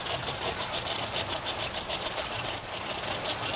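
Boat engines idling steadily in the water, a low even hum.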